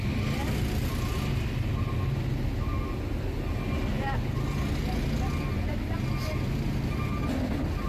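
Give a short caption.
Diesel bus engine running low in slow stop-and-go traffic, heard from inside the cab.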